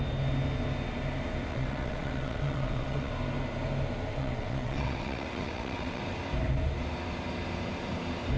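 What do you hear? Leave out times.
Tormach 1100-series CNC mill changing tools.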